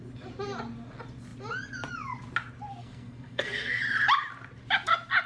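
Laughter and wordless vocal reactions to a foul-tasting drink: a loud rasping vocal burst about four seconds in, then a quick run of short laughing bursts.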